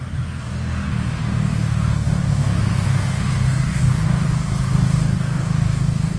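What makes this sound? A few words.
engine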